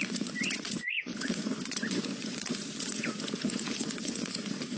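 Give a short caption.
Wood campfire crackling, with dense sharp pops and snaps over a steady low rush of burning, and short bird chirps now and then.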